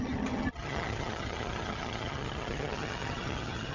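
City street ambience: a steady low rumble of vehicle traffic. It changes abruptly just under a second in, where a steady hum cuts off, and the rumble grows a little toward the end.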